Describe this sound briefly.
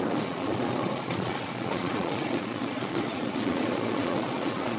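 Bangladesh Railway commuter train running along the track: a steady rumble of wheels on rails, with scattered clicks from the wheels passing over the rail joints.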